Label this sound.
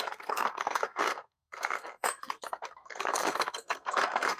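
hand tools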